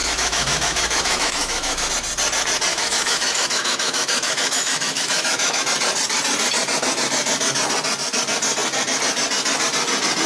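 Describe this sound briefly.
Continuous rubbing and scraping of fabric against a handheld camera's microphone as the person holding the camera walks.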